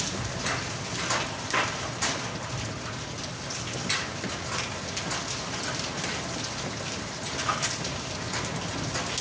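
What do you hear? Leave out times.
Hailstorm: a steady hiss of rain with many sharp clicks of hailstones striking hard surfaces.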